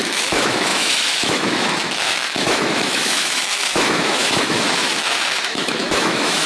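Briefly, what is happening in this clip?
Fireworks going off in a display.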